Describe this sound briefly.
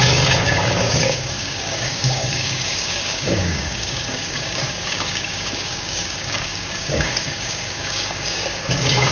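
Kitchen tap running into a sink, the water splashing and changing as hands work under the stream, with a few light knocks.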